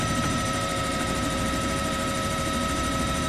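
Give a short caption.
Steady drone of a helicopter, a low rumble with several steady whining tones above it.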